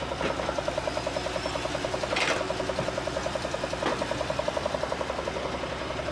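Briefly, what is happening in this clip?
Caterpillar E140 hydraulic excavator's diesel engine running steadily while the machine digs and dumps soil.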